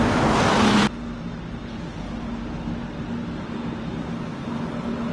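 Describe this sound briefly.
Trams and road traffic on a wet street. A tram approaches amid the steady hiss of traffic. After a cut, a low-floor tram passes close by with a low rumble that swells and fades. After another cut, a more distant tram runs with a quieter, steady hum.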